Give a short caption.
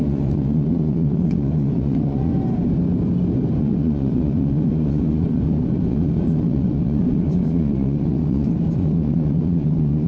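Steady airliner cabin noise on the approach.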